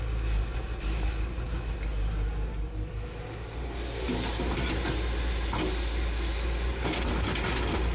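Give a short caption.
Tata Hitachi EX200LC tracked excavator's diesel engine running steadily as it works a rock pile, with knocks and scrapes of the bucket digging into broken rock and loose rock and soil sliding. The knocks come in bunches.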